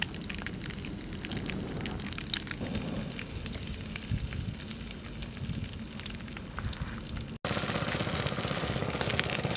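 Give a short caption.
Small wood fire crackling and hissing under a fish cooking on a metal sheet, with scattered pops.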